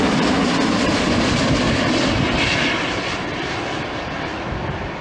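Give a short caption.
Virgin Atlantic Boeing 787-9 Dreamliner on final approach with landing gear down.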